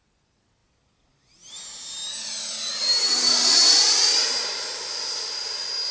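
Radio-controlled EL-39 model jet doing a low pass with gear down: a high-pitched jet whine that cuts in suddenly about one and a half seconds in, swells to its loudest as the model passes close about three and a half seconds in, then carries on more softly as it flies away.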